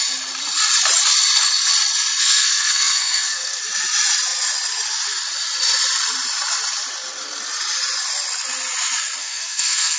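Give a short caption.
Clockwork wind-up mechanism of a tin Boba Fett toy running.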